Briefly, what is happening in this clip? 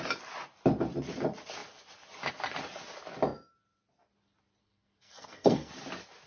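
Paper wrapping crinkling and rustling as it is pulled open by hand, with a few sharp knocks of metal hole saws being handled and set down on the wooden bench.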